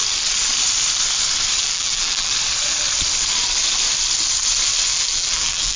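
Fish and chopped tomato pieces frying in oil on a flat tawa griddle: a steady sizzle.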